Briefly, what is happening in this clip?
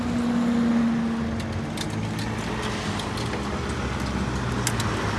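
Level crossing barrier booms rising.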